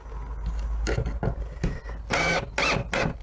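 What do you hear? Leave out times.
Ryobi 18 V cordless drill driving a screw into wood, its motor run in several short bursts with pauses between.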